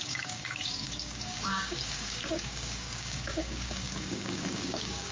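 Chopped garlic sizzling in hot soybean oil in a metal wok, stirred with a wooden spatula: a steady hiss with scattered small crackles.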